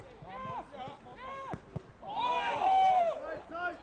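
Men's voices shouting across a football pitch during play, with one loud, drawn-out call about two and a half seconds in. A single sharp knock comes just before it, about two seconds in.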